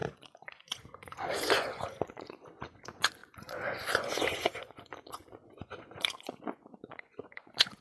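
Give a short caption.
Close-miked chewing and crunching of hand-fed mouthfuls of rice and side dishes, with wet mouth sounds in irregular bursts and frequent short clicks of fingers on a steel plate.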